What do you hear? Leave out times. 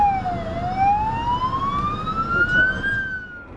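Ambulance siren wailing.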